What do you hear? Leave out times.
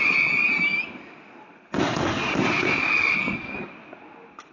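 Aerial fireworks display.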